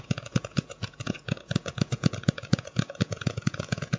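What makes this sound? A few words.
finger tapping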